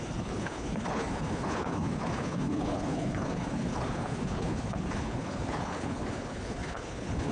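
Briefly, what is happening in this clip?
Hoofbeats of a horse cantering on sand arena footing: a soft, uneven run of muffled thuds with occasional sharper clicks.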